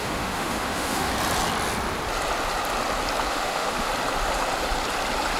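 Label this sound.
stream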